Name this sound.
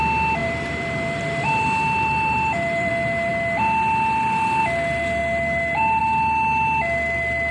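level crossing alarm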